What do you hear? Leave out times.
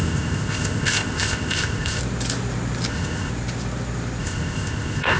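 Tarot deck being shuffled overhand by hand.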